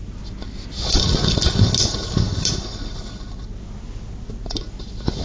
Rolling Globe
globe, house